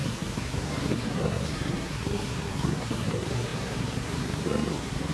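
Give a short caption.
Domestic cat purring steadily.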